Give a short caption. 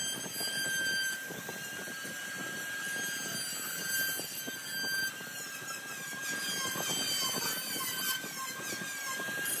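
Makita electric rotary tool running at high speed with a steady high-pitched whine, its small bit grinding grooves into wood with a scratchy rasp. The whine wavers in pitch as the bit is pressed into the cut.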